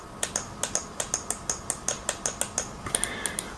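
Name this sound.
computer mouse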